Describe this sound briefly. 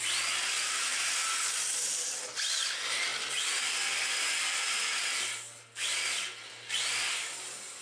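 Electric motors of two RC touring cars whining, rising and falling in pitch as the throttle is worked, over a steady hiss of tyres sliding on the floor while drifting. The sound drops out briefly a few times when the throttle is let off.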